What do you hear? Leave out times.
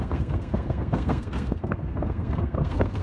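Wind buffeting the microphone while riding in an open-top safari vehicle on a dirt track, over a steady engine and road rumble with frequent small knocks and rattles from the vehicle.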